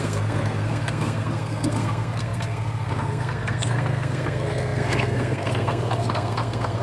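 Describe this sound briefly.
A heavy earthmoving machine's diesel engine running steadily, with scattered clanks and knocks over it.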